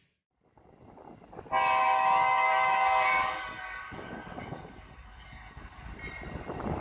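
Diesel freight locomotive's air horn sounding one long blast about one and a half seconds in, followed by the low rumble of the approaching train, growing louder near the end.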